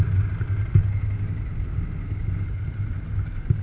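Polaris Sportsman 500 H.O. ATV's single-cylinder four-stroke engine idling steadily, with two light knocks, about a second in and near the end.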